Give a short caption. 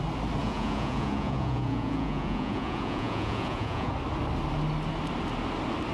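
Road traffic on a city street.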